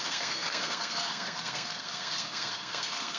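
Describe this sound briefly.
Vintage Louis Marx G-Man Pursuit Car wind-up toy running, its clockwork spring motor and gears whirring with a fine, rapid clatter.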